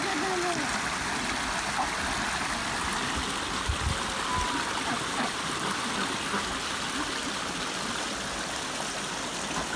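Shallow stream running over stones and a small cascade: a steady rush of trickling water.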